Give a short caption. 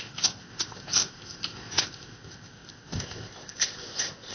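Close-miked eating sounds.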